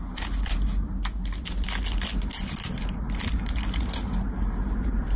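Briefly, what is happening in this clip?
Gloved hands opening and handling the packet of a roll of nail transfer foil.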